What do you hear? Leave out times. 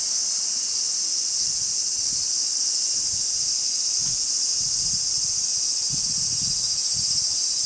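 Chorus of cicadas, a dense, steady, high-pitched shrill hiss.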